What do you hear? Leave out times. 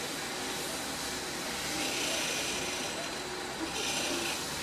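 DL 300 profile knife grinder running, its grinding wheel working a cutter knife with a steady machine hum and hissing grinding noise.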